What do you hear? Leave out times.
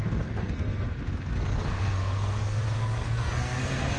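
IAME 125cc two-stroke OK-Junior kart engine at full racing load, its revs climbing on the straights and dropping as the kart brakes for corners, several times over.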